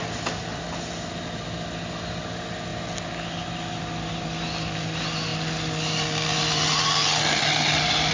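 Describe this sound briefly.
Traxxas Slash 4x4 RC truck with a Castle Sidewinder brushless motor driving on asphalt: the motor whines and the tyres hiss in several swells as the truck speeds up and passes.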